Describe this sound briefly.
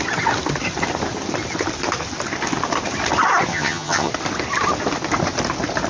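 A large flock of Muscovy ducks feeding: faint, scattered soft calls over many small clicks of bills on feed and ground.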